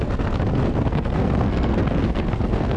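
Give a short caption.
Bell UH-1 Huey helicopter in steady cruise, heard from inside its open-sided cabin: a loud, unbroken mix of turbine and two-bladed main rotor noise, with wind rushing over the microphone.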